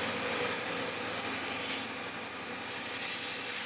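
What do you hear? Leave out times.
Milling machine cutting a slot into a metal block with a 12 mm end mill: the steady rasping noise of the cutter in the cut over the spindle drive's hum and whine, with a couple of brief dips in loudness.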